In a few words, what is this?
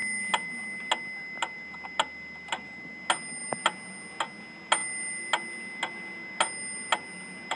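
metronome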